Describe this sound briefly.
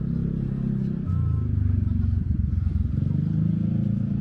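A road vehicle's engine revving and accelerating on the street alongside, loud.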